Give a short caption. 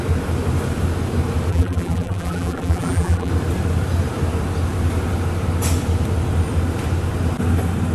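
Steady low mechanical drone of a standing train's running machinery.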